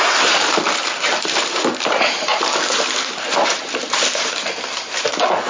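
Plastic wrap crinkling and moulded pulp packing inserts rubbing and knocking against a cardboard box as a heavy UPS is unpacked. A continuous rustle with a few sharper knocks.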